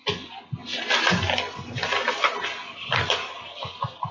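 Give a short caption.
Paper being handled and folded on a tabletop: a crinkling, rustling sheet with sharp snaps.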